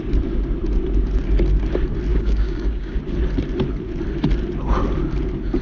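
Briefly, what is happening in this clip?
Mountain bike ridden over rough, stony ground on a steep climb.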